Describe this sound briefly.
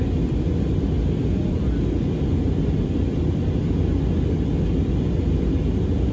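Steady cabin noise of an Airbus A320neo in its climb after takeoff, heard from a window seat: a loud, even rumble of engine and airflow, deep and unbroken.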